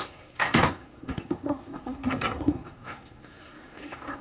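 Small clicks, clinks and rustles of hands handling cable and small metal parts on a wooden workbench, with a couple of sharper knocks in the first second.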